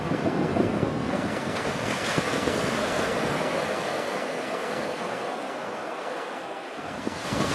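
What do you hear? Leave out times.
Small sea waves breaking and washing up over a flat sandy beach.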